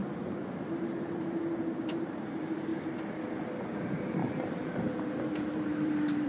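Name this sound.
train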